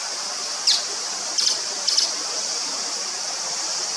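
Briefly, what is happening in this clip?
Male bull-headed shrike calling: about a dozen short, sharp, high-pitched calls at irregular intervals, some in quick doubles or triples, over a steady hiss.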